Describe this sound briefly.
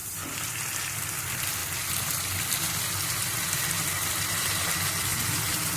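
Hot oil sizzling steadily in a pan of frying soaked dal, green chillies and garlic, with chopped dill leaves heaped in on top.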